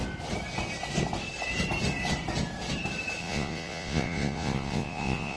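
Distant marching flute band playing: faint high flute notes stepping from pitch to pitch over drum beats and a low street rumble.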